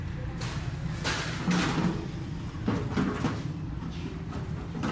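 Household items being set down into a metal wheelbarrow: a string of separate knocks and clatters, the loudest about two seconds in.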